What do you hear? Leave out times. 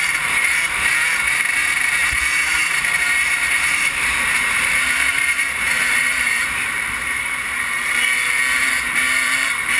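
Kawasaki KX100's two-stroke single-cylinder engine running hard under way, its revs rising and falling repeatedly as the throttle works, with steady wind rush over the microphone.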